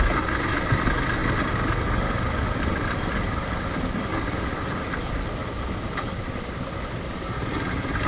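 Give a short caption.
Suzuki Gixxer motorcycle's single-cylinder engine running at a steady cruise on a rough farm track, with a low rumble of wind and road noise underneath.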